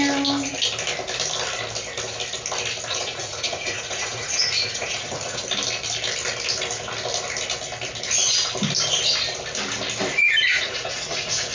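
Black-capped lory giving a few short, squeaky calls, the loudest about two-thirds of the way in, over a steady hiss.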